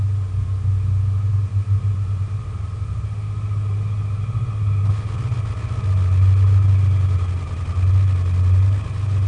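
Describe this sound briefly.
A 4x4's engine running at low revs on an off-road climb.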